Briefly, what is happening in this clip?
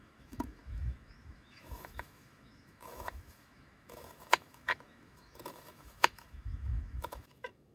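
Knife slicing through a raw onion on a wooden cutting board: irregular crisp cuts and knocks of the blade on the board.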